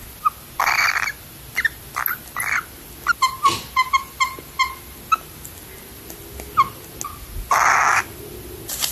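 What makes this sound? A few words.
cockatiel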